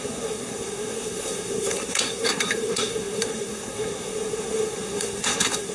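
Utility knife blade slicing into a block of clear soap, making scattered crisp clicks: a few a little past one and a half seconds in and the loudest about five seconds in. A faint steady hum runs underneath.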